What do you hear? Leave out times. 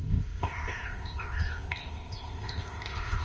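A flock of birds calling over and over, many short overlapping calls, over a steady low rumble.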